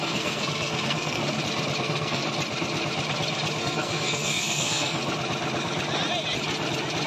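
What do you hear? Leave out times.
Concrete mixer running steadily with an even engine drone.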